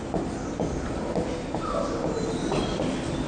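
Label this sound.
stylus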